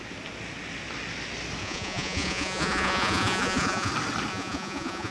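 A car driving past close by: its engine and tyre noise swell to a peak about three and a half seconds in, then fade.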